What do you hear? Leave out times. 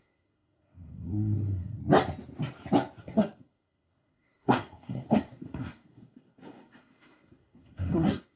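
Corgi puppy barking in short, sharp barks that come in clusters, with stretches of low growling between them, in excited play-aggression at a toy.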